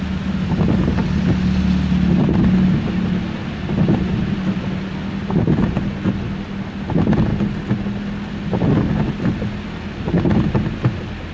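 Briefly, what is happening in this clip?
Heavy rain.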